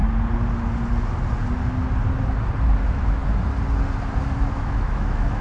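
Watercraft engine running steadily, a droning tone that shifts slightly in pitch about half a second in, over a strong low rumble.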